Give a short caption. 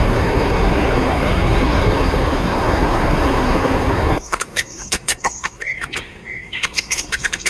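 A changing nature soundtrack.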